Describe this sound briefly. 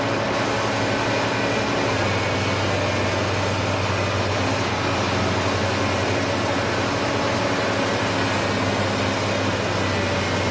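Diesel engine of a Liebherr R962 Litronic crawler excavator running steadily, a continuous low drone.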